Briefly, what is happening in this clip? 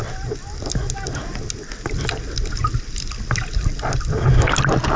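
Underwater sound of a snorkeler finning along: water rushing and sloshing around an action camera, with a low rumble and many small clicks.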